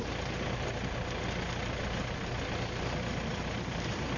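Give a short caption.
Engine of a water pump running steadily while it pumps out a fish pond.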